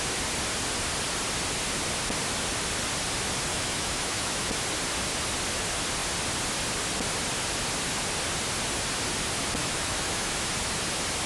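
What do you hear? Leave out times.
Loud, steady static hiss like white noise, unchanging throughout, with no other sound heard through it.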